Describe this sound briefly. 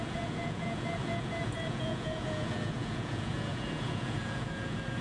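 Steady rush of air and structural rumble in a glider cockpit.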